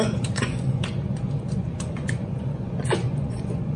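Crab leg shells cracking and snapping as they are pulled apart by hand. There is a sharp crack right at the start, then scattered smaller clicks, with one more crack about three seconds in, over a low steady hum.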